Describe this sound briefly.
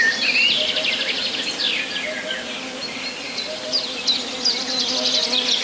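Birds chirping and trilling in bursts, with quick high notes and short falling calls, over a faint steady insect buzz.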